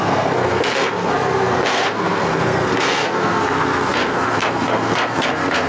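Scania R480 truck's V8 engine running steadily at idle, overlaid by repeated sharp knocks, about one a second at first and then three or four a second from about halfway.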